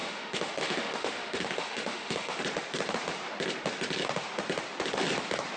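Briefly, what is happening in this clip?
A barrage of fireworks going off in a dense, rapid string of bangs and crackles.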